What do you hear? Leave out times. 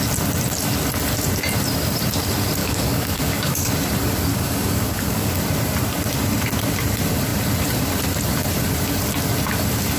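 Batter-coated chicken pieces deep-frying in hot oil, sizzling and crackling steadily with scattered pops.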